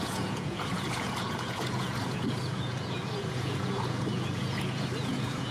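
River water splashing and trickling as men wade and a wet fishing net is hauled in, with many small irregular splashes over a steady low hum.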